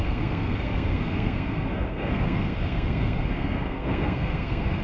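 Hot air balloon's propane burner firing in one long, steady blast.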